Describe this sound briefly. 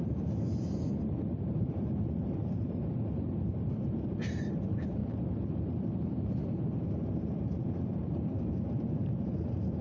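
Airliner cabin noise during the climb after takeoff: the jet engines and rushing air make a steady low rumble inside the cabin, with a few faint brief ticks.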